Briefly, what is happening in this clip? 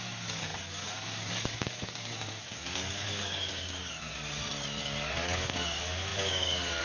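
Echo RM435 40cc-class two-stroke brush cutter engine revving up and down as it cuts grass.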